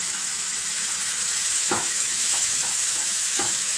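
Tomato puree sizzling in hot oil over fried onions in a frying pan, stirred with a spatula: a steady high hiss, with two scrapes of the spatula against the pan about two seconds in and again near the end.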